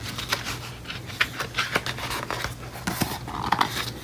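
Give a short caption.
Pages of a large hardcover scrapbook being turned and smoothed flat by hand: quiet, scattered paper rustles, swishes and light taps, over a faint steady low hum.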